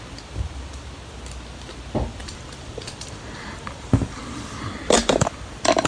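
Plastic action figure handled and posed by hand: a few soft knocks, then two quick clusters of sharper plastic clicks and taps about four and a half and five and a half seconds in.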